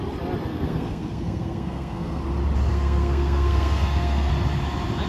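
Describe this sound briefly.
Diesel motor coach driving past close by.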